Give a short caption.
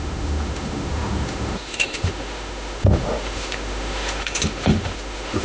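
Scattered metallic clinks, taps and knocks of a steel bracket and small hand tools being handled and screwed onto the top of a belt sander, coming in several bunches; the sander itself is not running.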